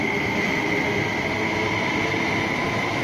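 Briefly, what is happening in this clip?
JR East E261-series Saphir Odoriko electric train pulling out and accelerating past, its motor whine rising in pitch with the speed, over wheel and running noise and a steady high tone.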